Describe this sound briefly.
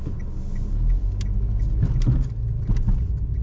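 Daihatsu Mira Cocoa kei car on the move, heard as a steady low rumble of engine and road noise.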